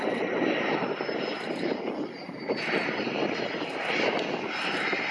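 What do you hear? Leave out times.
Cessna 560XL Citation XLS's twin turbofan engines running as the jet rolls out along the runway after landing.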